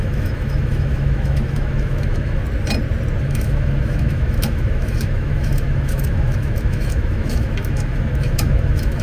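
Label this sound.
ratchet wrench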